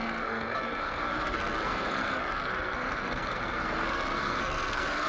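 Kawasaki Ninja 250R's parallel-twin engine under load on track, with heavy wind rush on the tank-mounted microphone. The engine runs lower and steadier as the bike leans through a corner, then its pitch rises near the end as it accelerates out.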